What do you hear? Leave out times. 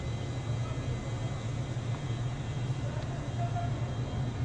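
Steady low running rumble of a moving electric train, heard from on board, with faint thin whines above it.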